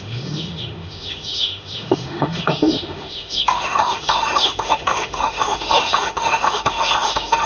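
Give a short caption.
Small birds chirping repeatedly, with chickens clucking now and then.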